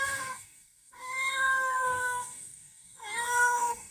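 Domestic tabby cat meowing three times: drawn-out, fairly level-pitched meows, the middle one the longest and the last sliding up at its start.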